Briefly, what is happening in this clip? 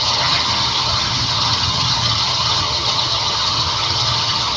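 Chickpea and potato fritters deep-frying in hot oil in a pan: a steady sizzle with small crackles.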